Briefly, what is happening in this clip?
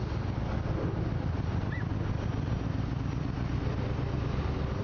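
Jet engines of a four-engine Douglas DC-8 freighter running on the runway: a steady, low-heavy rumble.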